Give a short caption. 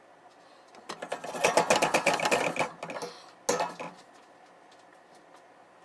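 Kitchen utensils clattering against cookware: a single knock.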